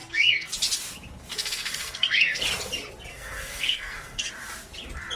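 A flock of budgerigars chirping, many short high calls overlapping, with a few louder squawks about half a second in and around two and a half seconds in.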